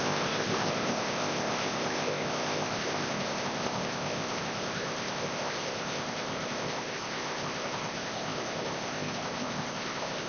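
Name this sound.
stream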